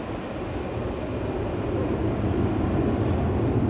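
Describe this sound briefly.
Airbus A321 twin jet engines at full takeoff thrust: a steady heavy rumble with a thin high fan whine as the airliner rolls towards the microphone.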